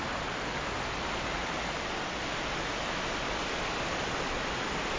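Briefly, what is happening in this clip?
Water rushing over a weir and down through rocky rapids.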